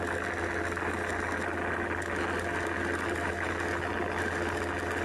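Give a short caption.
XWOW R2 robot vacuum-mop docking station running as it moistens the mop: a loud, steady motor whir with a constant low hum.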